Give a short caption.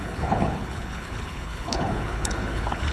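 Hands squeezing pearls out of the soft wet flesh of an opened freshwater river mussel, with wet squelching.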